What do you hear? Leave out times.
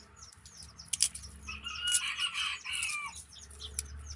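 Chickens calling, with a rooster crowing several times.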